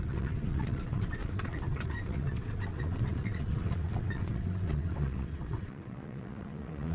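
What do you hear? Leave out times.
Engine and road noise heard from inside a moving vehicle's cabin, a steady rumble with a low engine hum.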